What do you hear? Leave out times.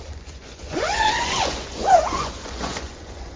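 Nylon tent rain fly rustling as it is handled and unfolded.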